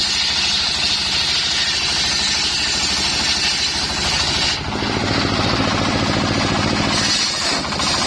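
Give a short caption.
Homemade engine-driven circular saw bench ripping mahogany lengthwise, the large blade cutting through one board after another.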